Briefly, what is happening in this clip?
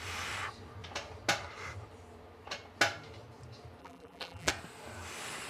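Hamstring curl machine worked through unweighted reps with a resistance band fitted.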